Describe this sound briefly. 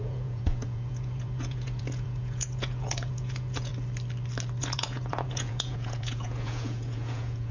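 Close-miked bubble gum chewing and mouth smacking.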